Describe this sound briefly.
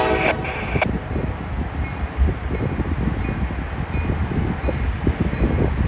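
Horn of an approaching GE AC44C6M-led freight train, sounded for a grade crossing.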